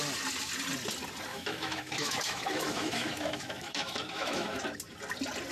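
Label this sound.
pouring water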